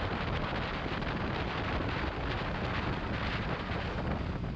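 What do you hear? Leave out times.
Motorcycle on the move: a steady low engine drone half buried under heavy wind rush on the microphone.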